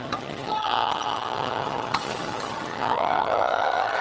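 Badminton racket strikes on a shuttlecock, two sharp hits about two seconds apart, over the chatter of a crowd in a large indoor hall. The crowd grows louder near the end.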